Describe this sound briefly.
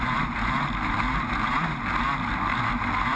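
Onboard sound of a gas-powered RC crackerbox boat's two-stroke engine running at speed, with water spray and wind rushing past.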